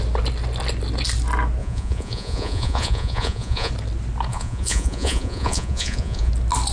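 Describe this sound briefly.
Close-miked chewing of mouthfuls of rice bibimbap: many small, sharp, wet clicks and crunches in an irregular run, over a steady low hum.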